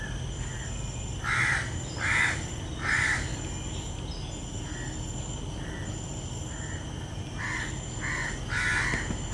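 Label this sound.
bird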